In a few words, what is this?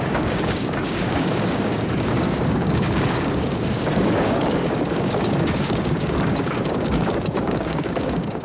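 horses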